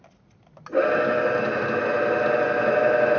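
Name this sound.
drill press motor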